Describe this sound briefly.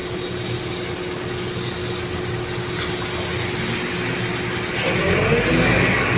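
Diesel engine of a Sumitomo excavator running steadily while it loads soil into a dump truck.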